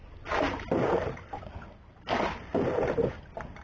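A few soft splashes of river water slapping against the hull of a small wooden boat, short and irregular.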